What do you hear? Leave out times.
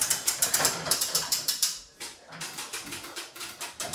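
Hand-cranked winch of a panel lift ratcheting as it raises a ceiling panel.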